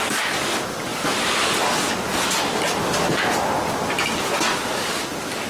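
Bristle brush stroking glaze across a varnished wooden tabletop, a soft swishing with several light knocks and clicks scattered through it.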